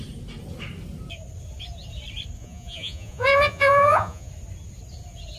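Ringneck parakeet calling: faint chirps, then two loud, ringing calls in quick succession about three seconds in, each bending upward at the end.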